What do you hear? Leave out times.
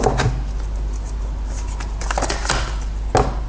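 Tarot deck being shuffled by hand: soft, scattered card flicks and slaps.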